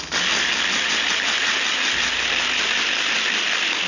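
Electric hand blender with a mini chopper attachment running steadily, chopping rosemary and flaky salt into herb salt, and starting to wind down at the very end.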